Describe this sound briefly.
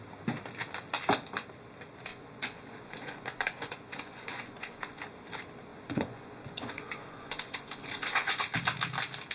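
Upper Deck Artifacts hockey card pack being handled and opened.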